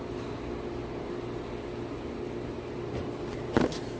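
Steady low mechanical hum with a few even tones in it, and a short knock a little before the end as the camera is handled.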